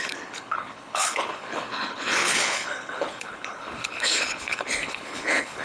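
Handling noise from a handheld camcorder being swung around: irregular short rustles and a few sharp clicks.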